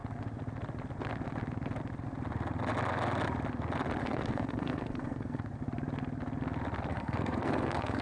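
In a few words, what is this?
motorcycle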